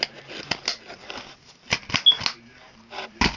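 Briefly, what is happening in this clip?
Plastic Blu-ray/DVD case and its discs being handled: a scattered series of plastic clicks and taps.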